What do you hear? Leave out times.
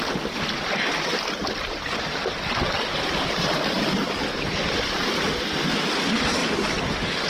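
Sea water sloshing and splashing around an action camera held at the surface by a swimmer, with irregular surges and wind buffeting the microphone.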